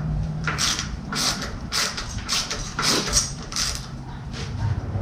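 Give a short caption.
Rotor bolts being turned into a mountain bike's disc brake rotor with a hand-held T25 Torx bit driver.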